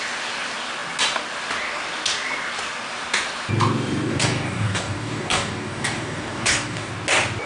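Slow footsteps on a hard floor: sharp clicks about once a second, the last ones loudest. A low hum comes in about three and a half seconds in and stops near the end.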